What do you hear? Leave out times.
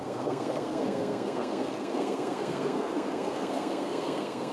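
Sea waves washing against a rocky shore: a steady rushing wash that swells and eases.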